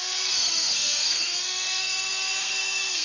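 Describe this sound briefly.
Electric motor of an SHP-20 portable electro-hydraulic hole punch starting with a sudden high whine, running steadily while the punch drives through quarter-inch steel plate.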